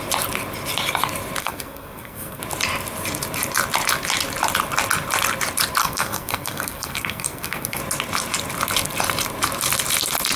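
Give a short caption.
Wooden chopsticks working a lump of sticky slime dough in a glass bowl: a dense run of small wet crackles and clicks, with the chopsticks now and then knocking the glass.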